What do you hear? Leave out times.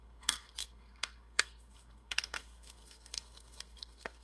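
Irregular sharp clicks and light taps of a small PH00 screwdriver working the tiny screws out of the fan covers on an Acer Nitro 5 laptop's cooler, with the screws and plastic parts handled between them. A faint low hum sits underneath.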